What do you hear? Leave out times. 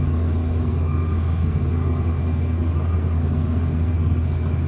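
Steady in-flight cabin drone of a Bombardier CRJ-900 jet airliner: its rear-mounted GE CF34 turbofan engines and the airflow past the fuselage, a strong low hum with faint steady whines above it.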